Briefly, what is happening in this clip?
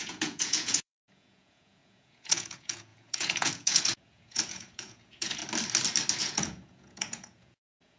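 Plastic balls rattling and clattering through a K'nex ball machine's track paths.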